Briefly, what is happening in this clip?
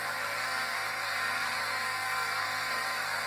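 Steady hiss of compressed air from a spherical air bearing, with a steady hum of several tones underneath from the prototype's spinning reaction wheels.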